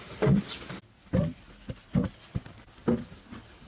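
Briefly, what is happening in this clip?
Irregular thuds and scrapes of a long pole being driven into dry, sandy soil to dig out a small tree's roots, with loose earth rustling.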